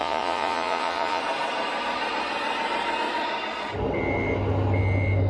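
Simulated diesel engine noise from RC construction models' sound modules. About three and a half seconds in it changes to a steady low engine drone with a reversing beeper beeping three times, under a second apart.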